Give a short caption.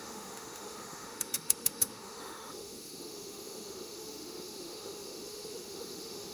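Canister-gas camping stove burner hissing steadily under a pot of boiling spaghetti water.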